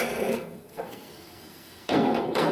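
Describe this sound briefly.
A few sharp knocks and clatters of tools and hardware being handled on a 3D printer's metal frame.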